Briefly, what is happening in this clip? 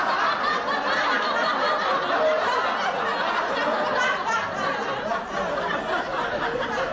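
Sitcom laugh track.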